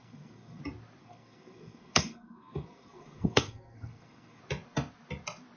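Typing on a computer keyboard: about a dozen sharp key clicks at uneven intervals, some much louder than others.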